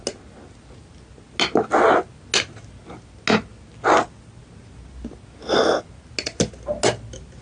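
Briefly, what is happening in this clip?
Metal fork clinking and scraping against a ceramic bowl while scooping a soft mash. The sounds come as a scattering of sharp clicks and short scrapes, with pauses between them.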